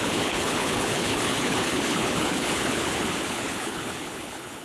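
River water rushing over rocks, a steady wash of noise that fades away over the last couple of seconds.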